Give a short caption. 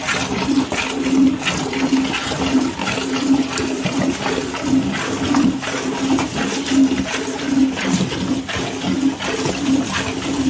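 A Gir cow being milked by hand.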